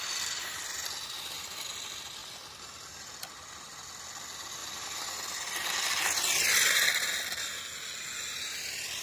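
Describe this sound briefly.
Upgraded toy-grade RC car's electric sprint motor and drivetrain gears whining as it is driven, the pitch falling and rising with the throttle.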